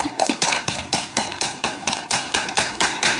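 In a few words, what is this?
fork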